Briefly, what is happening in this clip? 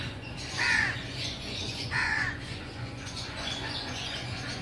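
Busy birdsong chorus of many small birds chirping and chattering over each other, with crows calling.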